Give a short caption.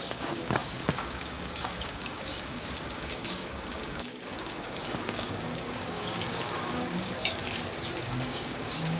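Chicken pieces deep-frying in a wok of hot oil: a steady sizzle with many small crackles and pops.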